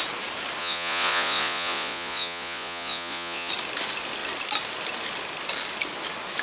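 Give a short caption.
Near-quiet outdoor ambience by still water.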